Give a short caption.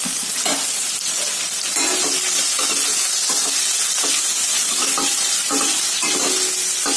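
Strips of pumpkin frying in oil in a stainless-steel kadai with a steady sizzle.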